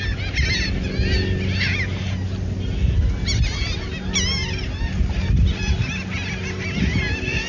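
A flock of gulls calling, many short high cries overlapping throughout, over a steady low hum. A few dull low thumps sound in between, the loudest about five and a half seconds in.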